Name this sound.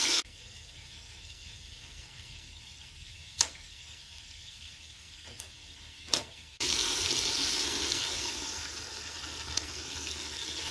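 frying food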